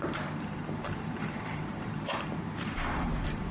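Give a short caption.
Ingredients being cut up by hand: irregular short cutting strokes, a few of them longer scraping cuts, with a faint steady hum underneath.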